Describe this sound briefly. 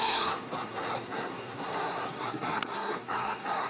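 Baby skunk crying to be picked up.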